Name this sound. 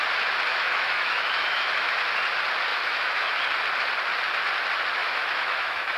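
applause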